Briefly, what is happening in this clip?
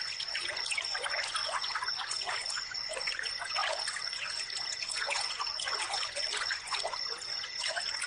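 Shallow river water trickling and babbling steadily, with a continuous high-pitched, slightly pulsing trill of night insects over it.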